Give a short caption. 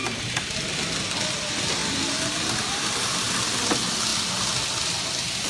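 N-gauge model train running on the layout's track: a steady hissing whir of wheels and motor that swells slightly mid-way, with a couple of small clicks and faint voices in the background.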